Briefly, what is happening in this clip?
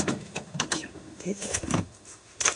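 Long wooden cooking chopsticks beating raw eggs in a plastic measuring cup: fast, steady clicking against the cup's sides.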